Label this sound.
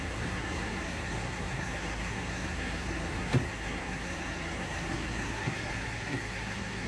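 car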